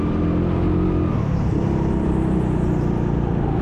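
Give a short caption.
Go-kart engine running continuously under way, its pitch slowly rising and falling several times as the kart speeds up and slows.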